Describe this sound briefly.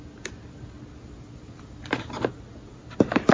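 Makeup packaging and a cardboard subscription box being handled and stacked.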